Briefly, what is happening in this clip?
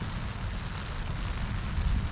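Steady rain falling, an even hiss over an unsteady low rumble.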